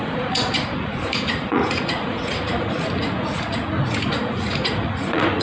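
Scissors cutting through T-shirt fabric, with a few sharp metallic clicks of the blades closing, one just under two seconds in and the loudest near the end.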